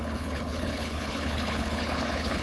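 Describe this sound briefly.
Heavy diesel earthmoving machinery running steadily, led by a Shantui crawler bulldozer's engine as it pushes rock, with a deep low hum and a dense, even rumble. A faint, thin high whine wavers above it.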